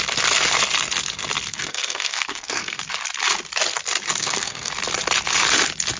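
Thin clear plastic bag crinkling and crackling as it is handled and pulled open, a dense run of small crackles.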